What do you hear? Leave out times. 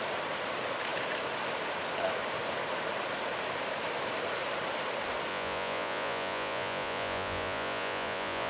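River rushing steadily.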